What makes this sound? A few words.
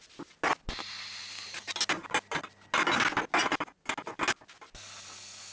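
TIG welder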